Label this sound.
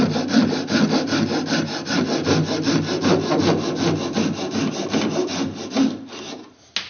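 handsaw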